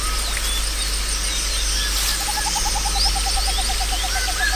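Forest ambience of wild animal calls: many faint scattered chirps and whistles, and from about halfway through a fast, even run of short low notes, about eight a second, joined near the end by a slower series of higher notes.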